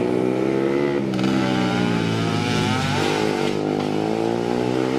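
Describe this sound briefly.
Race motorcycle engines revving hard.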